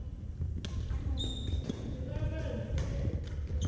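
Badminton rally on a hardwood gym floor: sharp racket-on-shuttlecock hits about a second in and again near three seconds. Short high shoe squeaks on the court come between them, over a reverberant hall full of voices and play from other courts.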